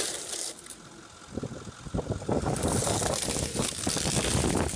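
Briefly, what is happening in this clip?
Ford F-250 Super Duty pickup's engine running as the truck pulls down a white picket fence, with the fence cracking and clattering in irregular bursts.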